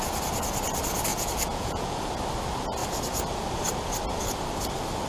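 Knife blade whittling a small piece of wood: short, irregular scraping strokes as shavings are cut off.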